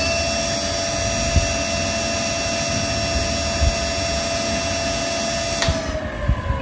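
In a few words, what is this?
hub motor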